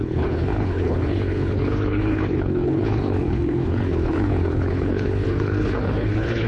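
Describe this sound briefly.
Four-stroke dirt bike engine being ridden along a trail, its revs rising and falling, heard up close from a helmet camera.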